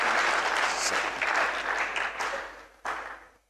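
A roomful of people applauding, the clapping dying away about two and a half seconds in with a last stray clap.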